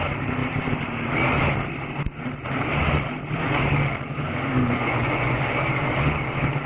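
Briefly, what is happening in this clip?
Stock car racing engine heard from inside the cockpit at race speed.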